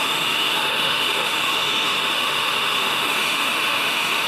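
Onida CRT television's loudspeaker giving out a steady, loud hiss of static, the sound of a set that is switched on but has no signal tuned in. It starts suddenly and holds at an even level.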